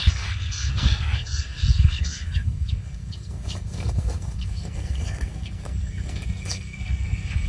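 Jungle bush quail calling, a dense run of short high notes that fades out about two seconds in, over a steady wind rumble on the microphone. Near the end a fast, even trill starts up.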